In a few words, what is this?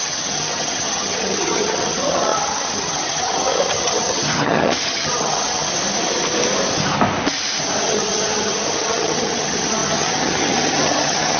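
pouch labeller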